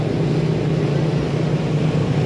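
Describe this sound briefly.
A steady low engine drone that grows gradually a little louder.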